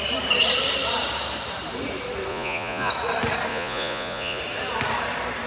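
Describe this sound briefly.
Youth basketball game in a reverberant gymnasium: players and spectators calling out, a ball bouncing on the hardwood floor.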